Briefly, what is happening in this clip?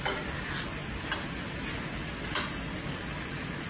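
A spoon stirs and knocks against a skillet of chicken and mixed vegetables over a steady light sizzle.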